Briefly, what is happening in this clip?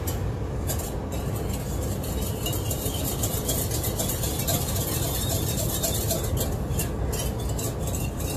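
Wire whisk beating eggs in a glass mixing bowl: a steady, continuous light clinking of the wires against the glass.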